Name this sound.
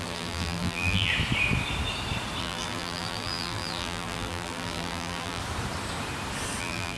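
bird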